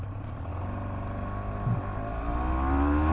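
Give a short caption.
1984 Honda NS250R's two-stroke V-twin engine accelerating through the gears.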